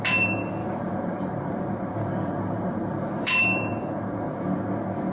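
A small bell struck three times, a few seconds apart, each strike giving a single clear high ring that dies away within about half a second, over a steady low hum in the room.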